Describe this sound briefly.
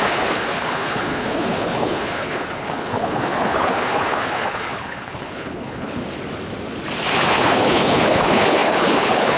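Ocean surf.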